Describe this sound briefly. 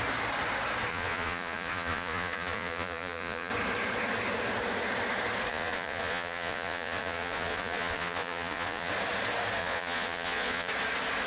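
Model freight train running along the layout's track, a steady rolling rumble of wheels and motor that holds even throughout.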